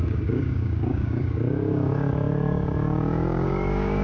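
Sport motorcycle engine accelerating, its pitch rising steadily from about one and a half seconds in.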